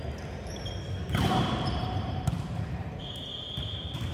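Indoor volleyball in a large, echoing gym hall: sharp slaps of the ball being hit, the loudest about one and a half seconds in, with high squeaks of sneakers on the wooden court floor.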